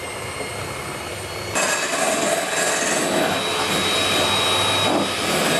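Electric hand mixer running steadily, its beaters whisking egg whites in a glass bowl toward firm peaks, with a faint high whine. It gets louder about two seconds in.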